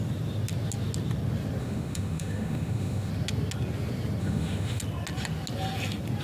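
Light clicks and taps of candy lollipops and their plastic sticks knocking together as they are picked up and gathered in a hand, about a dozen at irregular intervals over a steady low hum.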